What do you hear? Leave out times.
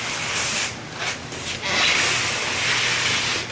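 A slipper scuffing and sliding across a tile floor with a dachshund puppy hanging on to it.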